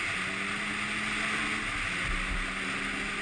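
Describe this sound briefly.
Arctic Cat Sno Pro 500 snowmobile's two-stroke engine running under way, its pitch rising and falling with the throttle.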